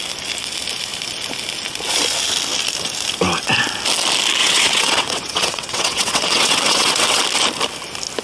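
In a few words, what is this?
plastic packet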